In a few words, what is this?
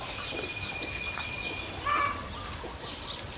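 bird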